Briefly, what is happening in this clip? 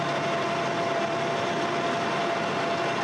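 1945 GMC DUKW amphibious truck's straight-six engine running steadily, heard from inside the cab, with a steady whine over the engine noise.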